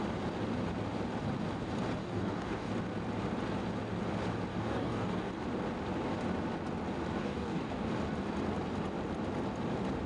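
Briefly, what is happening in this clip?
Car driving at a steady speed on a paved road: a constant engine hum and tyre noise.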